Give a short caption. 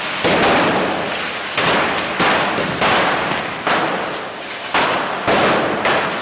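Cordà of Bocairent's traditional cane rockets (canyes) going off in a crowd.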